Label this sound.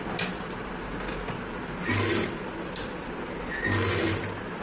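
sewing machine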